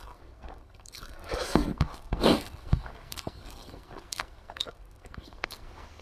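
Close-up eating sounds: a man biting and chewing pieces of pork curry eaten by hand, with wet mouth noises and small crunches, loudest in a cluster of bites about two seconds in.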